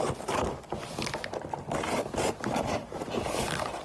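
Utility knife slicing through packing tape on a cardboard shipping box: a series of short rasping cuts and cardboard scrapes, the loudest about half a second in.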